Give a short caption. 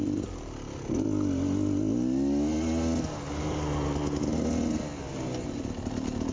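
Beta Xtrainer 300 two-stroke dirt bike engine running on the trail, its pitch rising and falling as the throttle is worked.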